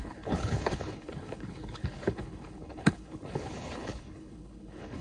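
Cardboard and plastic toy packaging being handled and pulled at, rustling, with a few sharp snaps: one at the start and two more about two and three seconds in.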